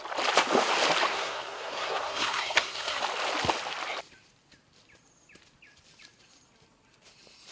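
River water splashing and churning as a person dives in and thrashes back up to the surface, stopping suddenly about four seconds in. After that only a few faint bird chirps.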